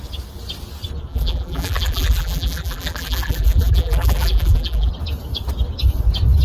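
Aerosol spray-paint can hissing in many short bursts, with a low rumble underneath.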